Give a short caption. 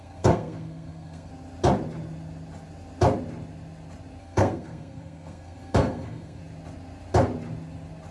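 Excavator-mounted hydraulic impact pile driver hammering a pile.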